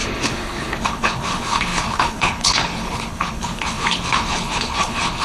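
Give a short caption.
A paintbrush stirring watered-down PVA glue in a plastic tub, its bristles scraping and knocking against the tub's sides in quick, irregular strokes.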